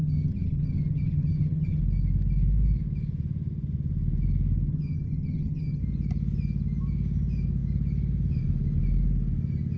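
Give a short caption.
A steady low mechanical hum, like an engine running.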